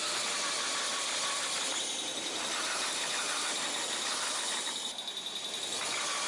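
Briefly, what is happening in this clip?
Keikyū Line train passing over the level crossing: steady wheel-on-rail noise with squealing, which dips briefly several times. A level crossing warning bell rings throughout.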